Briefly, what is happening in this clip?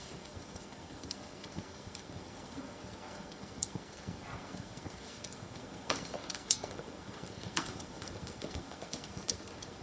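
Typing on a laptop keyboard: irregular runs of light key clicks.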